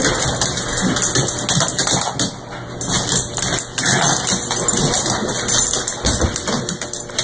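A dog chewing and gnawing at a plush unicorn slipper, with irregular clicking and rustling.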